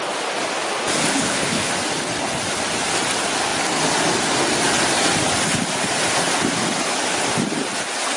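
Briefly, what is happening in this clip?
Sea surf washing in and breaking against rocks, with wind blowing on the microphone.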